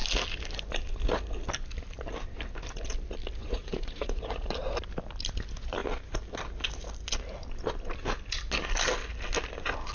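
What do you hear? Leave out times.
Close-miked eating: a person biting into and chewing fried spring rolls (lumpia) and other food, with repeated crunches and irregular chewing clicks.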